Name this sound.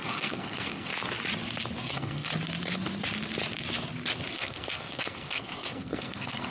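footsteps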